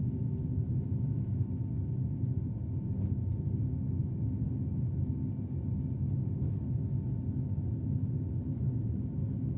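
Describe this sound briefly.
Boeing 757-200 jet engines running at taxi power, heard inside the cabin beside the wing.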